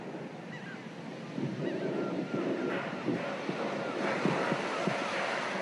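Beach ambience: a steady wash of surf and wind noise on the microphone, which grows louder about one and a half seconds in.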